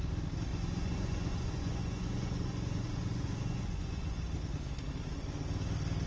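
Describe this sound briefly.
Ducati Monster 900's air-cooled V-twin engine running while the bike is ridden.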